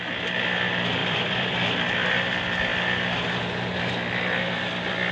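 Drum concrete mixer running, a steady engine drone with the churn of the turning drum.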